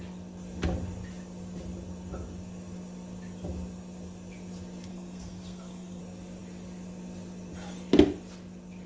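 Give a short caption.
Bread buns being turned over on a flat tawa and metal tongs handled against the pan, giving scattered knocks and clacks.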